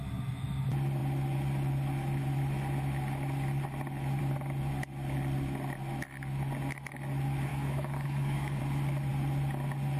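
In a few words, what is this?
trike engine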